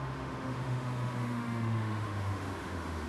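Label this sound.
car engine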